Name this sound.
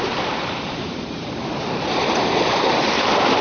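ocean waves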